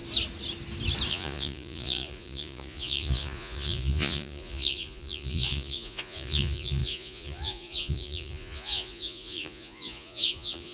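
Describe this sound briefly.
Small birds chirping rapidly and continuously, over a steady low hum, with scattered low thumps.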